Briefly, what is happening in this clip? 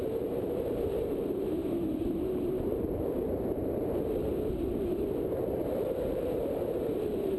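Steady rushing noise, heaviest in the low end, with a hum that slowly rises and falls in pitch.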